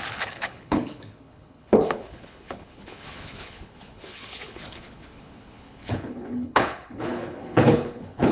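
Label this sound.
tap water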